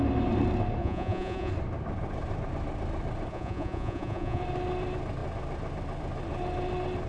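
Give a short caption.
Cabin sound of an Isuzu Erga city bus with manual transmission and its straight-six diesel.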